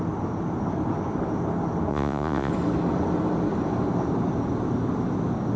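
Steady low rumble of a GP40PH-2B diesel locomotive still far off down the track, approaching at the head of its train. A thin steady high tone sits over it, and a short rattle of clicks comes about one and a half seconds in.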